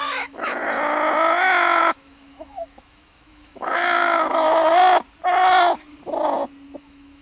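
Laying hens calling with loud, drawn-out, wavering squawks: five calls in two groups, the longest about a second and a half, over a faint steady hum.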